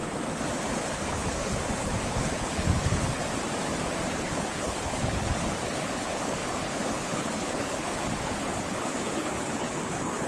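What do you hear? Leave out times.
Shallow stream rushing over rocks: a steady, even hiss of running water, with a few brief low bumps.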